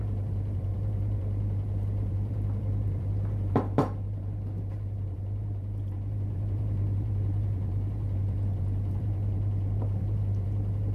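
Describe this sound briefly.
Steady low hum.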